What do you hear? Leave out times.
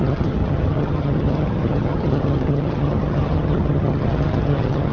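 Steady rush of wind and road noise from a moving car, with wind buffeting the microphone and a deep rumble underneath.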